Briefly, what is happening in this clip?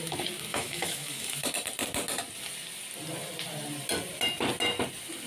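Chopped onions sizzling in oil in a kadai while a steel spoon stirs them.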